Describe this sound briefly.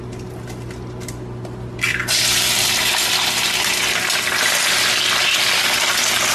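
Eggs sizzling in a hot frying pan, heard in several short cuts.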